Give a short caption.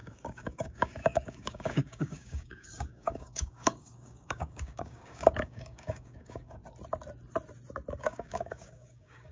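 A pit bull gnawing a hard, hollow chew, his teeth clicking and scraping on it in irregular bursts.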